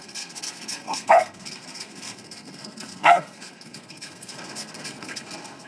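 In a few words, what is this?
dog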